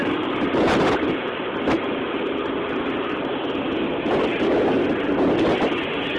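Steady, loud noise of a moving road vehicle with air rushing past, with a few short knocks through it.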